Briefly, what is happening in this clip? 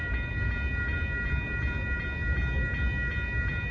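Freight cars of a Union Pacific train rolling steadily past over a grade crossing, their wheels rumbling and clattering on the rails. A steady high ringing runs over it.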